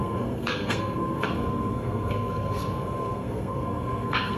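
Kitchen knife slicing ripe strawberries on a cutting board: a handful of irregular, sharp taps as the blade meets the board, with a faint steady high hum throughout.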